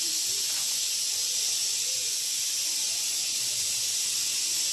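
A steady, loud hiss that does not change.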